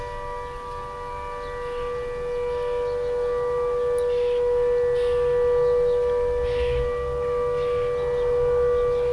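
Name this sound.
siren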